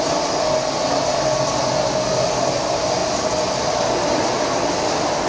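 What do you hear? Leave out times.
PDQ ProTouch gantry car wash running: the overhead gantry travelling on its rails with a steady motor whine while its brushes work and water sprays with a hiss.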